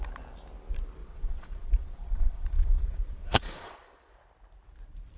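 A single shotgun shot about three seconds in, its report trailing off in a short echo. Before it, a low rumble sits on the microphone.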